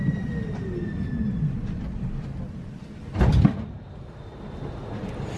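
Škoda Varsovia metro train slowing to a stop at a station: the electric drive's whine falls in pitch over rumbling running gear. A loud short burst of noise about three and a half seconds in marks the stop, and a sliding-door sound starts near the end.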